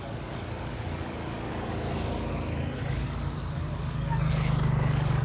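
A motorbike passing close by: its engine hum builds to a peak about four and a half seconds in, then fades as it rides away.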